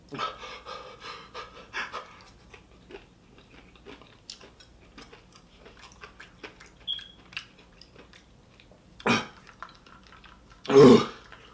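A man panting and blowing out breath through pursed lips against the burn of extremely spicy hot chicken, with small wet chewing and mouth clicks. Two louder short bursts of breath break in near the end, the second the loudest.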